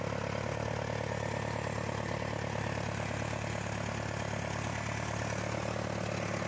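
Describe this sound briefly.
Nuffield Universal 4 tractor's four-cylinder diesel engine running at a steady speed, heard close up from the driver's seat as the tractor drives across a field.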